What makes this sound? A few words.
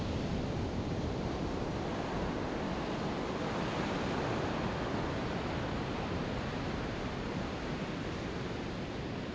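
ocean surf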